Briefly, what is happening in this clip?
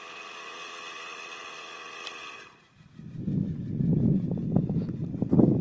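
Nitro-engined RC helicopter (T-Rex 700N) engine idling with its rotor spinning through an autorotation descent and after touchdown.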